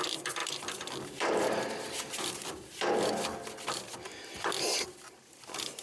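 A metal fuel oil filter housing being tightened down by hand on its centre bolt: three sharp metallic knocks with a ringing tail, about a second and a half apart, between quieter rubbing and clicking of the parts.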